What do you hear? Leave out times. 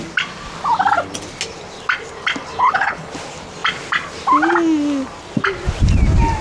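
A domestic turkey gobbling in several short rattling bursts, over sharp clicks of metal spoons against bowls.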